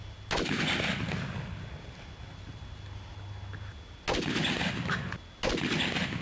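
Three gunshots: one about half a second in, then two more a little over a second apart near the end, each trailing off over about a second.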